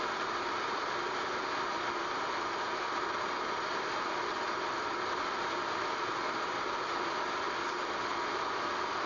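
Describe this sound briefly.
Steady mechanical running noise of an 8 mm film projector's motor and film transport as the reel runs out.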